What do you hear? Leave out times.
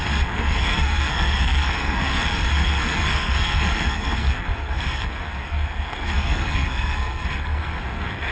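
Wind buffeting a GoPro Hero 2's microphone, over the hiss and scrape of skis sliding on packed, tracked piste snow.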